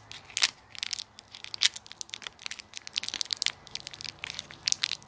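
Plastic candy wrapper crinkling and crackling in irregular bursts as fingers twist and pull at it, struggling to tear it open.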